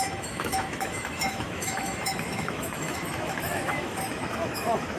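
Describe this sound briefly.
A bell on a pony's harness ringing in short, irregular strokes at one pitch, over the steady rush of a mountain river.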